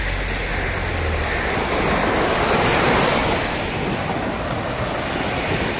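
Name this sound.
ocean waves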